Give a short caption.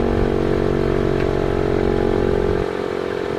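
Federal Signal STL-10 three-phase single-tone chopper siren sounding its attack test signal: a loud, steady tone with small dips in level a few times.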